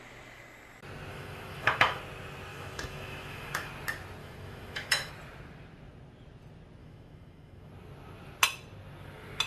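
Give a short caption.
A metal spoon clinking against a glass jar and a ceramic plate as pickled chillies are spooned out, about a dozen irregular sharp clinks with a brief ring. A steady low background hum runs underneath.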